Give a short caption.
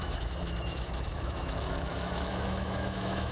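Late Model stock car's V8 engine running hard from onboard the car, a loud continuous race engine note with the revs rising and falling as the car works through traffic on the oval.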